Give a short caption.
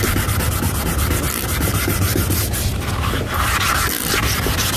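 Sandpaper sanding a plastic headlight lens in quick, steady strokes, stripping off a soft old clear coat.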